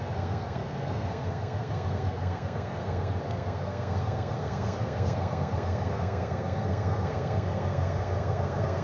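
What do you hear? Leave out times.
River cruise ship's engines droning steadily as it passes close by, the low hum slowly growing louder as the bow draws nearer.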